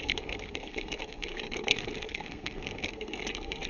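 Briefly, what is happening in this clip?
Mountain bike ridden over a bumpy dirt trail: a continuous rattle of the bike and tyres over dirt and leaves, with frequent sharp clicks and knocks and a few louder clacks over bumps.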